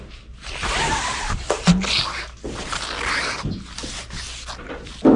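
Magnet-fishing rope being handled and paid out through gloved hands as the magnet goes back into the water, a scraping, rustling handling noise close to the microphone in several stretches. A short loud thump comes near the end.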